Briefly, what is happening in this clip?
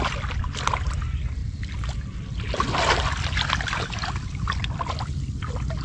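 Hands and legs splashing and sloshing in shallow muddy water while groping for fish, in irregular bursts throughout. A steady low rumble runs underneath.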